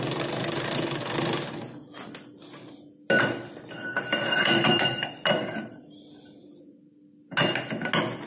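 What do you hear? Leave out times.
A long hexagonal bar of steel 45 being fed through a lathe's three-jaw chuck.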